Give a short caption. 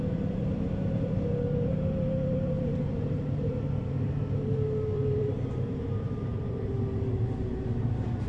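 Berlin S-Bahn class 484 electric multiple unit heard from inside the carriage while running.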